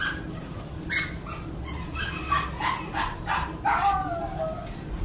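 A dog whining and yipping: several short high calls, one of them sliding down in pitch about three and a half seconds in.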